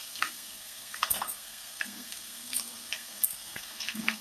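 A handful of light, sharp clinks of a steel slotted spoon against the kadai as ground chilli powder and other spice powders go into the frying onions.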